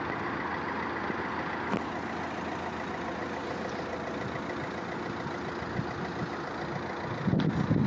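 Steady hum of a car engine idling, with a single sharp click about two seconds in and loud irregular knocks and bumps near the end.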